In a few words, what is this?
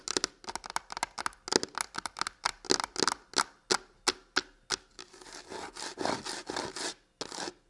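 fingernail scratching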